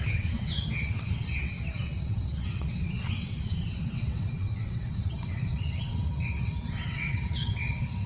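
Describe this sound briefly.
Outdoor ambience: small birds chirping in short runs of quick repeated notes over a steady high-pitched insect drone, with a constant low rumble underneath.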